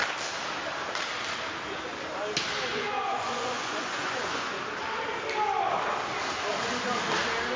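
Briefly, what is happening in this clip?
Ice hockey play in an indoor arena: sharp knocks of sticks and puck against sticks and boards, several times.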